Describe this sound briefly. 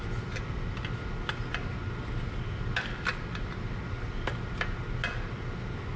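Light plastic-on-metal clicks and knocks, about a dozen at irregular intervals, as the plastic fuel tank of a 79cc Predator small engine is handled and seated onto the engine, over a steady low hum.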